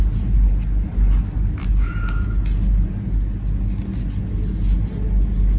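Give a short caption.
Knitting needles clicking and scraping against each other as stitches are worked, a string of small irregular ticks over a low steady hum.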